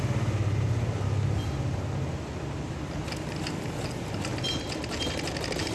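A motor vehicle's engine running nearby with a low throbbing hum, fading away about one and a half seconds in. A rapid light clicking comes in near the end.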